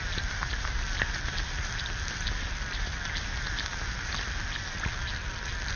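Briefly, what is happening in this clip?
An egg frying in a pan: a steady sizzle scattered with small pops and crackles as bubbles in the white burst.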